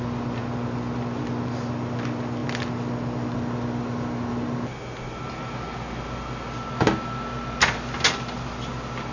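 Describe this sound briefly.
Kitchen working sounds: a steady electric hum of machinery with scattered sharp clinks and knocks of utensils and metal pans being handled.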